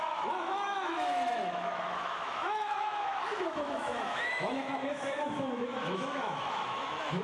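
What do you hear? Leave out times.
A man speaking into a microphone over a PA, with a crowd's noise and occasional shouts behind him.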